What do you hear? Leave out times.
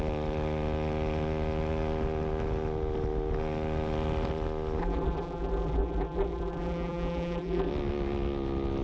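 Motorcycle engine at full throttle, heard from a camera mounted on the bike.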